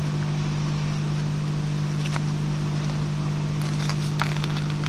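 Steady low electrical hum throughout, with a few faint light clicks as tweezers lift strips of double-sided tape off their backing sheet.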